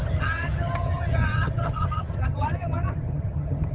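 A high-pitched voice in short, bending phrases, over a steady low rumble.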